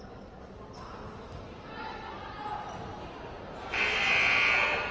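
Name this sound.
buzzer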